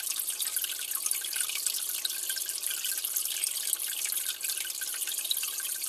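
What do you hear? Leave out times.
Steady trickling and splashing of aquarium water, with a constant patter of small drips.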